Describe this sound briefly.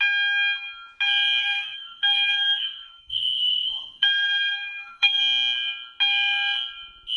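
Two System Sensor fire alarm horns, an SS-24 MASS and a P1224 SpectrAlert Classic set on its electromechanical code 3 tone, sounding together with the fire alarm system in alarm after its pull station was pulled.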